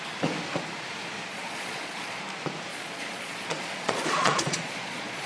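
Light plastic clicks and taps as a hand-made PVC socket box is handled and its lid fitted, with a quick flurry of clicks about four to five seconds in, over a steady background hiss.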